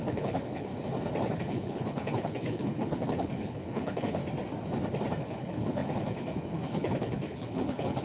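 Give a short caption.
A diesel-hauled Pakistan Railways freight train (GEU-40 locomotive) approaching, growing steadily louder.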